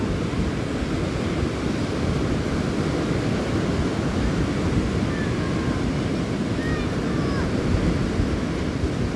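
Rough sea surf breaking steadily on a shingle beach, with wind buffeting the microphone. There are a couple of low thumps near the end.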